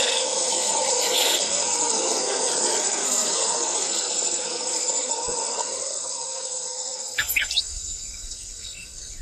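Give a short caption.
Birds chirping and calling, with quick sweeping notes, a rapid trill and a brief rasping call.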